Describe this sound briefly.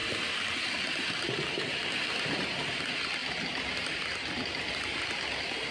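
Model train rolling past close by: a steady metallic rolling hiss from the wheels on the track.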